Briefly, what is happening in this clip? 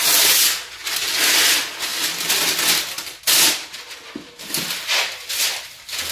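Kitchen handling noises while making cookies.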